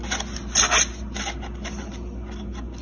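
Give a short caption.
Scissors cutting paper: a series of short, quiet snips.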